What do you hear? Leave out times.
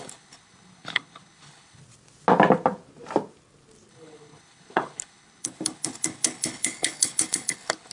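Steel bench chisel chopping a mortise into a wooden block held in a vise: short runs of quick, sharp taps with silent pauses between them.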